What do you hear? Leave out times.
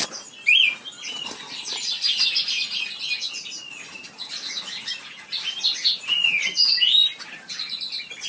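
Bramblings chirping: many short, high chirps in quick runs.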